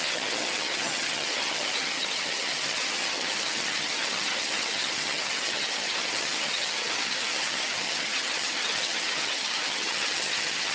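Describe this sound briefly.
Heavy rain pouring steadily.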